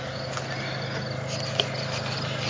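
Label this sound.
cricket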